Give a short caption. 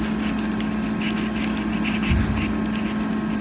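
A table knife sawing through a toasted whole-grain sandwich.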